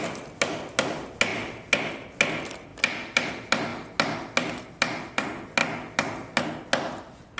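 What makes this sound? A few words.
hammer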